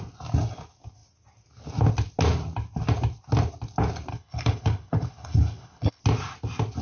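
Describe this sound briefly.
Wooden spatula stirring and beating thick potato-and-oat fufu in a non-stick saucepan: rapid, repeated thuds and knocks against the pan in bursts.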